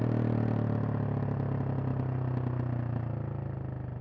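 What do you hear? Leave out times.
KTM 690 Supermoto's single-cylinder engine, heard from the rider's seat.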